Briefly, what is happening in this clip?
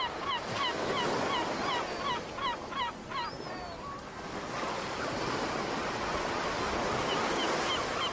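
Baltic Sea surf breaking.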